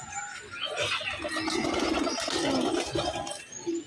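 Domestic pigeons cooing, with one sharp click about halfway through.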